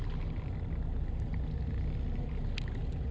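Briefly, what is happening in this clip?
Fishing boat's engine running steadily, a continuous low rumble.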